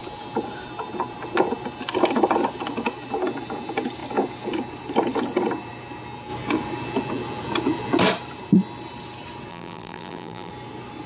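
Dust and debris being pushed and shaken out of a clear vacuum cleaner canister onto carpet, with the vacuum off: irregular soft crackling, rustling and clicking. A single sharp knock comes near the end, followed by a smaller one.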